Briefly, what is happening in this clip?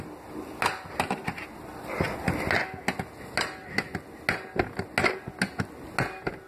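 A plastic toy doll chair being handled.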